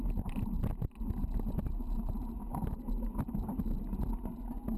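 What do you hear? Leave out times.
Mountain bike riding over a gravel dirt trail, heard from a handlebar-mounted camera: a loud, steady low rumble of wind and vibration. Many small knocks and rattles from the rough surface run through it.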